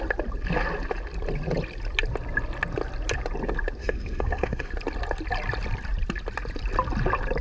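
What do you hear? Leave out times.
Underwater sound on a camera's microphone.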